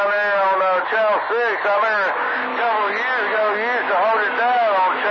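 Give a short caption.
CB radio receiving channel 28 skip.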